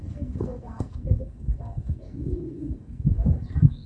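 Thin wicker rods rustling and knocking against each other as baskets are woven by hand, with a few sharp taps, the loudest near the end, and faint voices in the background.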